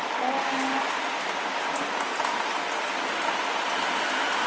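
Steady rain, heard as an even hiss.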